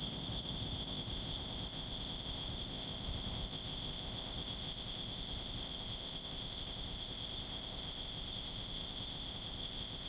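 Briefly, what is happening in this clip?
Crickets chirping in fast, steady pulsing trills, several at once.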